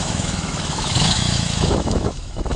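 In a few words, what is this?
motorcycle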